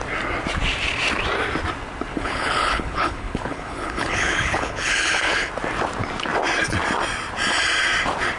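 Soft sounds of a person walking on snow-covered ground: footsteps and breathing close to the microphone, recurring about once a second.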